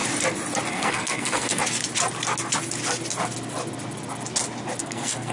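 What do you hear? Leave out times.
Dog panting while it noses and mouths at a rollerblade.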